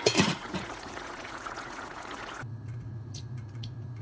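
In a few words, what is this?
simmering gravy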